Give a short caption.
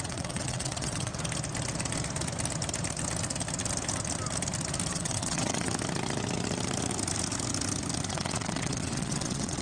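Several motorcycle engines idling and running together, a steady low rumble that holds throughout; tagged as Harley-Davidsons, likely big V-twins.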